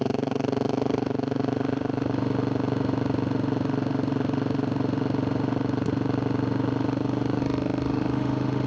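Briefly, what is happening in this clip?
2021 Husqvarna 701 Supermoto's single-cylinder engine running steadily under way through a Wings exhaust with a large dB killer.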